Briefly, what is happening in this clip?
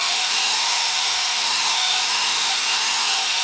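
Electric drill running steadily with a constant whine while widening a hole in a metal bottle opener.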